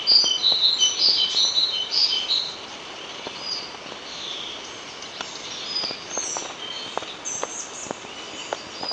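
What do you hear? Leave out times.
Songbirds singing.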